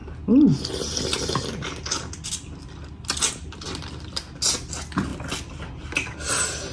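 Close-miked eating noises from crawfish: many sharp clicks from shells and lips, and hissy sucking, with a short "mm" hum about half a second in.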